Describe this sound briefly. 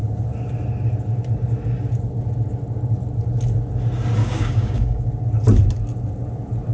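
Steady low hum of a spray-booth air filter fan running.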